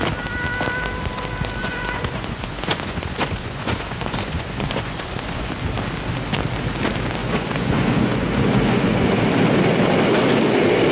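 A distant train horn held for about two seconds over scattered crackles and ticks, then the rush of an approaching train building from about eight seconds in and cutting off abruptly near the end.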